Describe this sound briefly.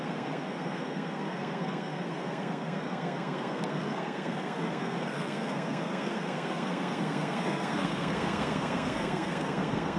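River rapids rushing over rocks in a steady roar of white water, growing steadily louder as the kayak closes on the drop of a waterfall.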